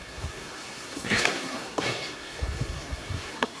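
Camera handling noise with a few brief scuffs and clicks over a low rumble, like a person shifting their footing on dirt.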